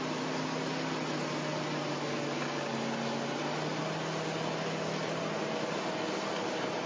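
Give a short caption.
Large crawler bulldozer's diesel engine running steadily under load.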